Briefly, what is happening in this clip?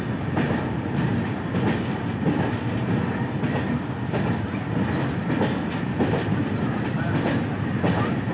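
Train running along the track, heard from aboard: a steady rumble of wheels on rail with light clicks over the rail joints.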